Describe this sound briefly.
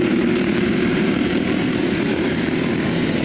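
Several racing go-kart engines buzzing together as a pack runs around a dirt oval, a steady droning that dips slightly mid-way and builds again.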